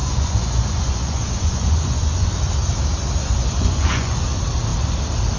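Aerosol can of spray contact adhesive hissing steadily as it is sprayed, over a steady low rumble.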